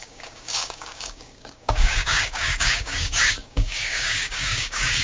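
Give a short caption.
Wrapped trading card packs rustling and sliding against each other and the cardboard box as they are pulled out and stacked, with small taps as packs are set down.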